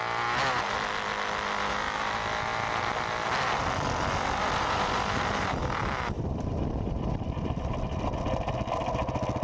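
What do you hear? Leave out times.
Yamaha Raptor 700R quad's engine running under way and revving up several times, with a loud vibration buzz from the GoPro swivel mount's locking tab shaking against the mount. The buzz is loud enough to cover the normal sound of the engine, and the owner is almost positive that the free-moving tab is the cause.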